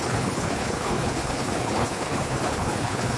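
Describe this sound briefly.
Waterfall: a steady rush of falling water.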